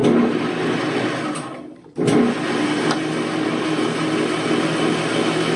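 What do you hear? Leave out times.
Atlas metal lathe switched on and running in reverse, spinning a spindle held in a collet chuck.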